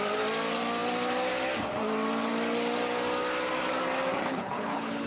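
Ford RS200 Pikes Peak rallycross car's turbocharged engine under hard acceleration, revs climbing and falling back at upshifts about one and a half seconds in and again near the end. The sound grows duller as the car pulls away.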